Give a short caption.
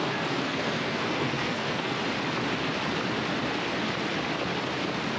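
Small waterfall, a loud, steady rush of falling water.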